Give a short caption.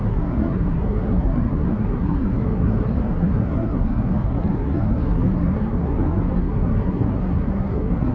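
Steady low outdoor background rumble with faint, scattered high chirps.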